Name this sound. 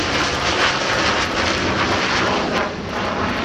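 aircraft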